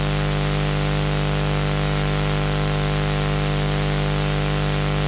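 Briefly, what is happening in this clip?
Steady electrical static hiss with a low hum and faint steady tones, with no voices.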